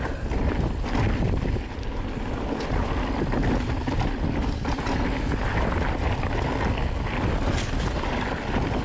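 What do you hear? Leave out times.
Wind buffeting the camera microphone and tyres rolling over a dirt trail as a mountain bike is ridden downhill, with scattered knocks and rattles from the bike over bumps.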